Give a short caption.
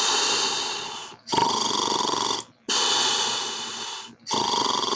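A man snoring in his sleep.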